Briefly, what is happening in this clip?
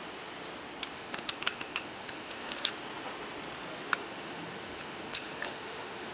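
Light, scattered clicks and ticks of a thin metal piece tapping and scraping against the plastic body of a handheld wireless microphone as it is worked into a slot at the body's seam, about a dozen sharp clicks over a faint steady hiss.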